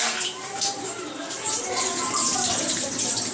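Tap water running and splashing in a kitchen sink as vinegar-soaked onions are rinsed under it, an uneven hiss with irregular splashes.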